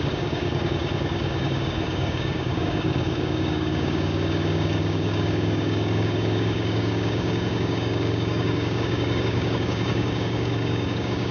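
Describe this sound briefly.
Aprilia Tuono V4 Factory's V4 engine running at a steady cruise with wind rushing past.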